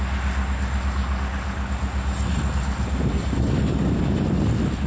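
Empty covered hopper cars of a freight train rolling past on the rails over a steady low hum. About three seconds in, a louder, rougher low rumble sets in.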